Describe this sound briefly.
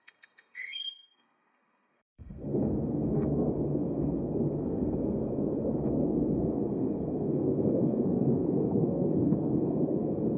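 A cockatiel gives short whistles, a quick run of clicks and a rising whistle.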